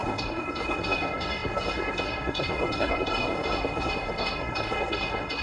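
Railroad crossing bell ringing in a steady rhythm, about two and a half strikes a second, over the rumble and clatter of a freight train passing over the crossing.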